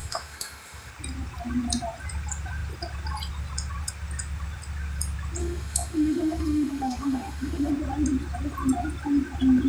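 Siamese mother cat licking a newborn kitten clean after its birth: soft wet licking and smacking clicks, with a low wavering hum joining about five and a half seconds in.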